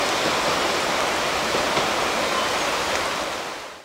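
Steady rushing noise of running water, fading out about four seconds in.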